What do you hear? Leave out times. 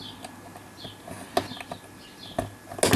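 Sparse small plastic clicks as the battery plug is pressed home in the transmitter's battery bay.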